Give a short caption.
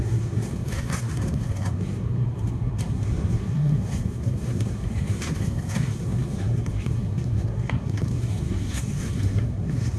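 Wet sponges soaked with a thick Comet cleanser and Pine-Sol paste being squeezed and crushed in rubber-gloved hands, with constant crackly squishing as the paste and foam pop. A steady low hum sits underneath.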